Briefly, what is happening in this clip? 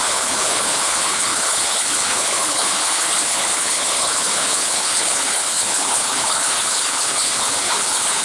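NSW AD60 class Garratt steam locomotive 6029 heard from a carriage behind it, a steady hiss of steam and rushing air.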